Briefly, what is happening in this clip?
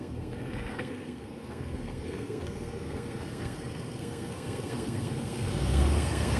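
2010 Land Rover LR4 driving off-road.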